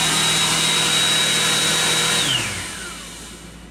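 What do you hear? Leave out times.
Built-in electric hand dryer of an M7 railcar restroom's sink unit, set off by a hand beneath it.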